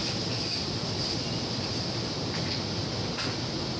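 Steady hum of room air conditioning, with a few faint clinks of ice going into rocks glasses. The sharpest clink comes about three and a half seconds in.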